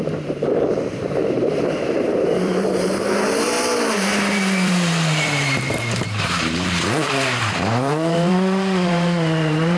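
Ford Escort Mk2 rally car engine at stage pace. The revs fall away as the car slows for a corner, with a few sharp cracks about six seconds in. They dip sharply twice on gear changes, then rise again as it accelerates away and hold high.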